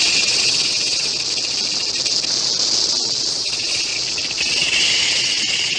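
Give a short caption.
Several rattlesnakes rattling together: a continuous dry, high buzz that swells and eases, with a few faint knocks in the later half.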